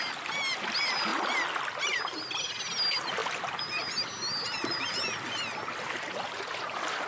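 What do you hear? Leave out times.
Water lapping and splashing, like small waves against a boat.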